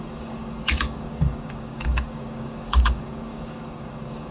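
Computer keyboard keystrokes and mouse clicks: about five short clicks, a couple of them in quick pairs, spaced roughly a second apart, over a faint steady hum.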